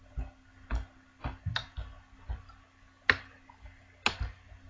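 Irregular clicks of a computer mouse, about two a second, two of them sharper past the middle, as the PDF is scrolled and zoomed.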